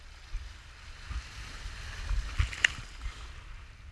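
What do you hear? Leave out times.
Kiteboard planing over choppy water: a steady rush of water and spray hiss over low wind rumble on the camera microphone, with a few sharp thumps as the board hits chop.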